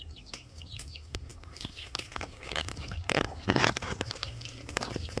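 Chicks peeping: many short, high, downward-sliding peeps repeating steadily, with a couple of brief rustles around the middle.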